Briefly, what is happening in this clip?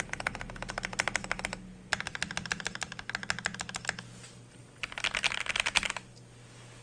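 Typing on a modded Keychron K4 V2 mechanical keyboard: stock Gateron Red linear switches lubed with Krytox 205 and 105, and tuned, lubed stock stabilizers, with a tape mod and PE foam mod.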